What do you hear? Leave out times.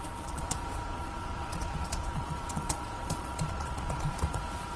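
Typing on a computer keyboard.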